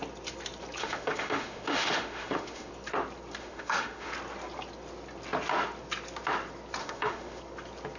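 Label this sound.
stirring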